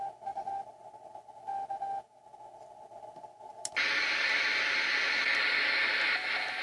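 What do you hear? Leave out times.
Kenwood TS-450S HF transceiver receiving on its speaker.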